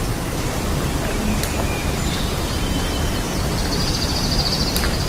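A small songbird's fast, high trill of rapidly repeated notes lasting about a second, near the end, over steady outdoor background noise, with a few faint high chirps before it.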